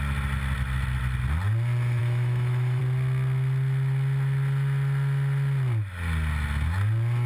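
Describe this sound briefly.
Nitro glow engine of a Big Stik 60 RC plane, heard close up from the plane itself, running loud at a steady high pitch.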